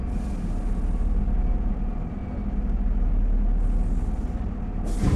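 Keihan 2200-series electric train heard from inside the car, a steady low rumble of running as it slows into a station stop. A sudden loud hiss of air near the end as the train comes to a stand.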